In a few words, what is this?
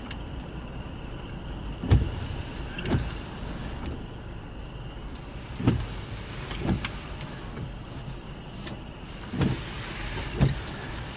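car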